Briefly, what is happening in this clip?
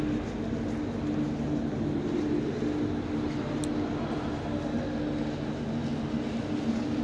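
Steady mechanical drone and rumble in a tunnel: a few low steady tones over a noisy roar.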